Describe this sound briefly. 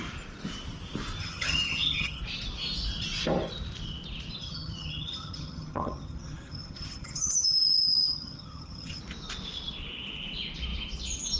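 Small birds singing and chirping outdoors.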